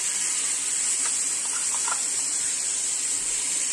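Marinated fish pieces sizzling steadily in hot oil in a frying pan over a high gas flame.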